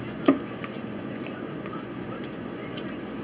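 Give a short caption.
A person eating: chewing.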